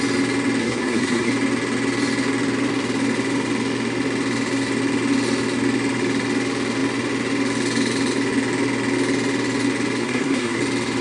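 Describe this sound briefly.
Film projector running with a steady mechanical whirr from its motor and film-advance mechanism.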